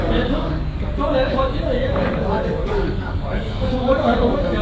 慈隆宮, Hsiao Liouciou Island - in front of the temple
In the square, in front of the temple